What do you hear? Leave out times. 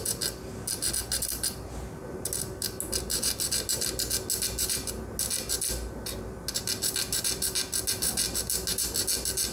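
Small hobby file rasping against a plastic model-kit part still on its sprue, cleaning it up. The filing comes in runs of quick back-and-forth strokes broken by short pauses.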